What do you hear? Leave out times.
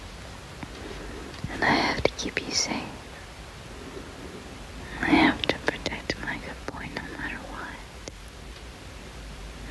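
A woman whispering softly in short phrases.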